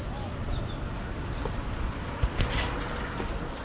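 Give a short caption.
Outdoor ambience.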